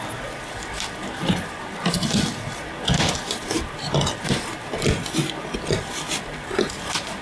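Sprouted wheat being pulled apart by hand: the matted roots tear with an irregular run of crisp snaps and crackles, about fifteen in all, starting about a second in.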